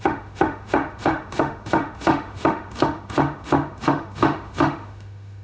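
A kitchen knife chopping onion on a cutting board: a steady run of about fifteen sharp strokes, roughly three a second, stopping about five seconds in.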